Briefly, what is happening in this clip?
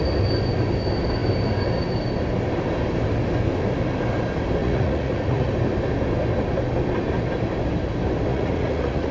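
Freight train of ethanol tank cars rolling past.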